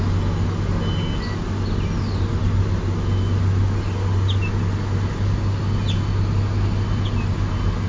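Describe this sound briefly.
Heavy truck's diesel engine idling steadily, a low even hum heard from inside the cab. Small birds chirp briefly now and then over it.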